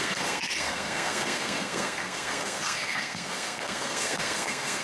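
Shredded paper bedding rustling as pug puppies scuffle and play through it, with a short, sharp high-pitched sound about half a second in.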